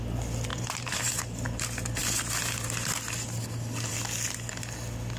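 Plastic packaging of a bag of rice flour crinkling and rustling as it is handled, in scattered short crackles.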